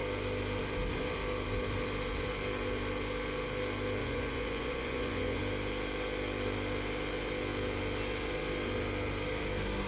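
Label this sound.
bench grinder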